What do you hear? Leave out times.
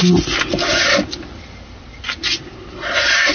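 Paintbrush dragging acrylic paint across paper.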